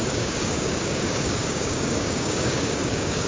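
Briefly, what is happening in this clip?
Loud, steady rush of a muddy flood torrent in a swollen river.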